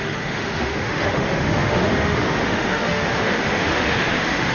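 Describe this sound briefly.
Ocean surf breaking and washing through the shallows, a steady rushing noise, with wind on the microphone.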